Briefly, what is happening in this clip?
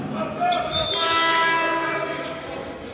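Basketball arena sounds during a break in play.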